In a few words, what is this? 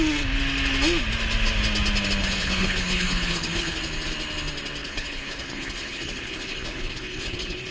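ATV engine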